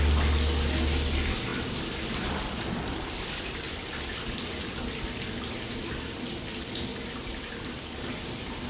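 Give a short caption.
A shower running.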